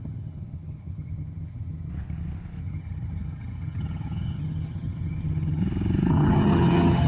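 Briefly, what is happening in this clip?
Jawa 42 2.1 motorcycle's single-cylinder engine through a loud modified aftermarket exhaust, riding along and revving.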